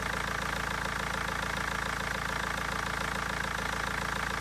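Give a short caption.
BMW 320d four-cylinder diesel engine idling with a clacking knock and misfires, which the owner suspects come from failing injectors or a lifter.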